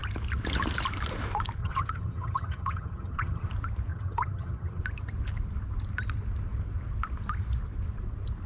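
Water splashing briefly about half a second in, then scattered small drips and plinks of water, over a steady low rumble.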